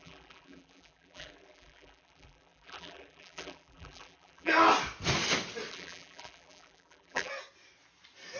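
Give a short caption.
Two men wrestling on a carpeted floor: scuffling and shuffling with heavy thuds of bodies landing. It starts quietly.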